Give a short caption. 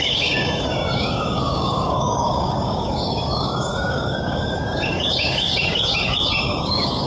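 Backyard outdoor ambience: a steady low background rumble.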